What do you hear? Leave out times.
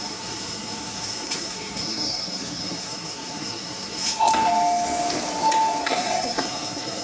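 Hong Kong MTR Island Line M-Train pulling into a station, with brief high brake squeals.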